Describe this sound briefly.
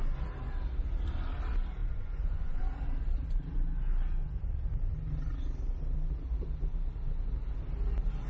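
Steady low rumble of the car's engine and road noise heard from inside the cabin. The engines of motorcycles and motorcycle tricycles close alongside rise and fade over it.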